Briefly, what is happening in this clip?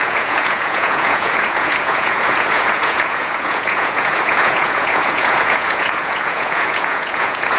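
Concert audience applauding, many hands clapping in a dense, steady, unbroken wash of sound.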